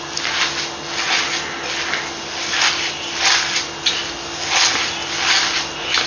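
A hand kneading and squeezing a wet mixture of minced meat and grated raw potato in a glass bowl: faint, irregular wet strokes, about one or two a second.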